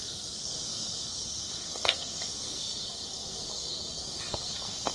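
Steady, high-pitched chorus of insects, with a few short taps and clicks on top, the loudest about two seconds in.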